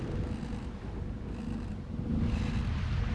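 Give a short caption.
Sailboat's diesel engine running steadily under motorsail, a low rumble with a steady hum, while wind buffets the microphone and water rushes past the hull.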